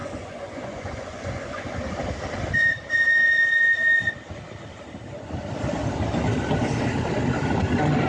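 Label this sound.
electric tram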